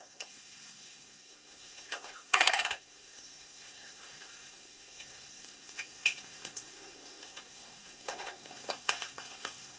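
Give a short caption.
Diced meat and chopped aromatics sizzling in oil in a metal wok over a gas flame.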